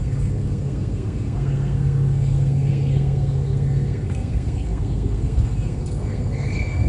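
Outdoor ambience: a steady low hum with a rumble beneath it, and a few faint high chirps near the end.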